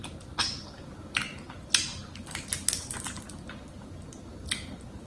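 Boiled crawfish shell being cracked and peeled by hand: a scatter of small, sharp crackles and clicks, thickest one and a half to two and a half seconds in.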